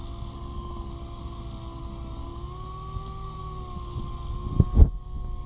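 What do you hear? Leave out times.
Air-powered dual-action (DA) sander running against a brake rotor, scuffing off the surface rust.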